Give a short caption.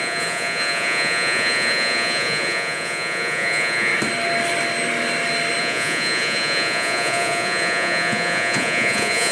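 Shark Rocket self-cleaning stick vacuum running steadily while vacuuming, a high motor whine over the rush of air.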